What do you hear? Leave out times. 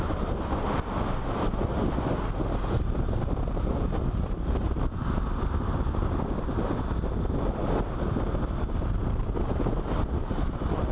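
Car driving at speed on a race circuit, heard through a camera mounted on the outside of the body: heavy wind buffeting on the microphone over tyre and engine noise, steady throughout.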